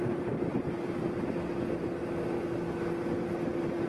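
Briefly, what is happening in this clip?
Exhaust note of a Honda CB400Four's air-cooled inline-four engine through a short aftermarket exhaust, cruising at a steady speed with wind and road noise.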